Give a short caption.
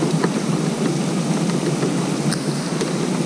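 Steady rain falling on a pond's surface: an even hiss with scattered sharp drip ticks.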